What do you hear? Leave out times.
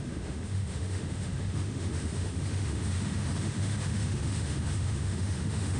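Vietnam Railways passenger train running along the track, heard from aboard: a steady rumble of wheels on rail with clicking over the rail joints.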